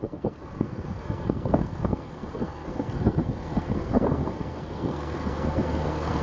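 Several small motorcycles running down a rutted dirt track, engines droning, with scattered knocks and rattles. They get somewhat louder as the riders come closer.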